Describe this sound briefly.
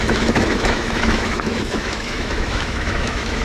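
Mountain bike rolling fast downhill on rocky dirt singletrack.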